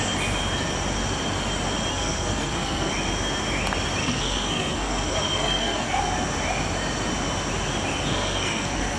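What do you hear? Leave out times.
Insect chorus: several steady, high-pitched trills at different pitches.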